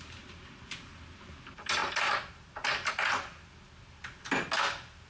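Metal door security chain and lock being handled: short bursts of clicking and rattling, about four in all, the last a sharp clack near the end.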